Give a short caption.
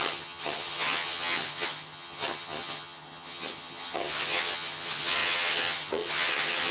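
Plastic wrap and bubble wrap rustling and crinkling as they are pulled away by hand, in irregular bursts with a few sharp crackles.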